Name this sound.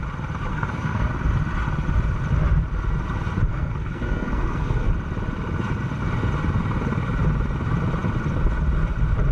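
helicopter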